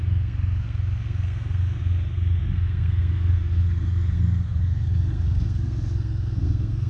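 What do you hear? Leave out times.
Wind buffeting the phone's microphone: a steady low rumble that flutters in strength.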